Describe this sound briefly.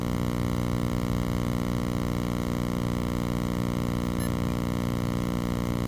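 A steady, unchanging hum with many overtones, holding the same pitch and level throughout.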